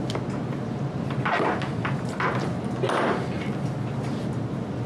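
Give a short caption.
Camera gear being packed into a foam-lined hard plastic case: scattered clicks and knocks of hard items set into place, with a few longer scraping, rustling handling noises.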